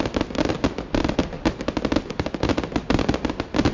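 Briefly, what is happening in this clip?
A daylight aerial fireworks display firing a rapid, almost unbroken barrage of bangs and crackling explosions.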